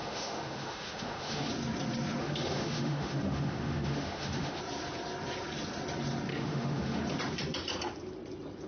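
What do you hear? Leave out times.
Kitchen tap running steadily.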